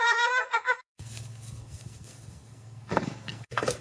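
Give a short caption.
A person laughing hard.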